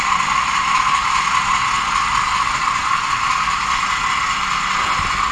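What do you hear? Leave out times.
HO-scale 48 class diesel model locomotive running forward under DCC sound control: a steady mechanical running sound from the model and its small onboard sound speaker.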